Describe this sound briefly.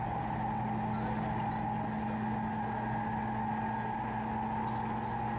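Running sound inside a JR Kyushu 811 series electric train's motor car (KuMoHa 810-1) at steady speed: the internally fanned traction motors hum with a steady whine over the rumble of wheels on rail.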